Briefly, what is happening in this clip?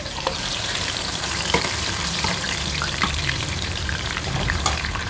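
Marinated mutton pieces tipped into hot oil in a nonstick wok.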